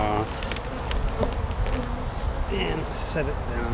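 Saskatraz honeybees buzzing as they fly close past the microphone, several passes with the hum rising and falling in pitch, from a colony that is a little agitated. A low thump near the end.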